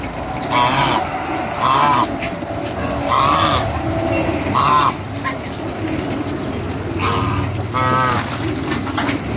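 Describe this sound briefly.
Domestic geese honking, a dozen or so short calls scattered through.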